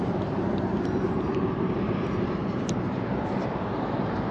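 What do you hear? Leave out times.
Steady rumble of road traffic on a nearby bridge, with a low hum running through it and a couple of faint clicks.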